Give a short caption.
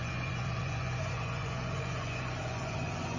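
Lamborghini tractor's diesel engine running steadily under load as it pulls a tillage implement through soft soil.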